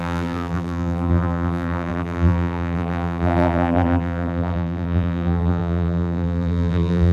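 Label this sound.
engine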